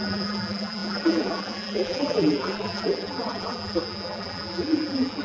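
Room tone: muffled voices in the background over a steady high-pitched whine and a low hum. No engine is heard running.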